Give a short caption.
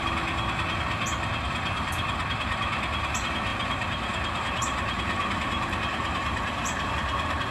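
N scale model freight train moving along the track.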